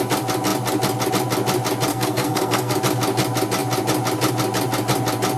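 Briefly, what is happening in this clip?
CNY portable computerised embroidery machine stitching a design: rapid, even needle strokes over a motor whine.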